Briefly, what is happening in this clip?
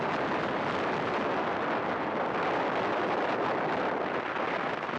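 Land yacht under way on a hard dry lake bed: a steady, loud rush of wind over the microphone mixed with the rolling noise of the wheels on the playa.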